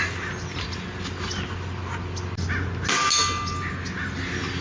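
A single shot from a Gamo Whisper Fusion Mach 1 .22 gas-piston break-barrel air rifle about three seconds in: a sharp crack with brief ringing. A fraction of a second later comes a fainter knock, the pellet hitting the red pipe target and knocking it down.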